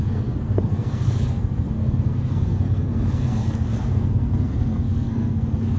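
A boat engine idling with a steady low hum, under wind noise on the microphone and water splashing against the hull, with two brief hissy swells of splash about a second and a half and three and a half seconds in.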